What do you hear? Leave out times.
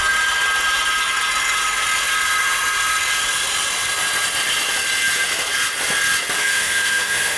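Bench-mounted table saw ripping wooden planks lengthwise into strips: a steady high whine from the running blade mixed with the noise of the cut, dipping briefly between passes.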